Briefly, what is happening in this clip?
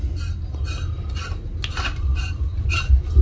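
Two metal tube bars being screwed together by hand at a threaded joint.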